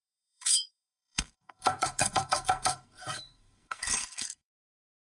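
Chef's knife chopping red chili and garlic on a wooden cutting board. A couple of single knocks come first, then a quick run of about nine chops in just over a second, and a brief scrape near the end.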